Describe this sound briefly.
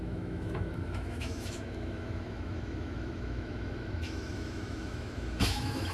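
Restroom fixtures of a Long Island Rail Road M7 railcar being worked over the car's steady running rumble: several short hisses of water from the sink unit.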